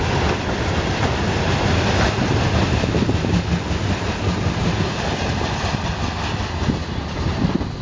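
Coal train's gondola freight wagons rolling past, steel wheels clattering over rail joints. The noise eases as the last wagon goes by and the train pulls away, with wind buffeting the microphone near the end.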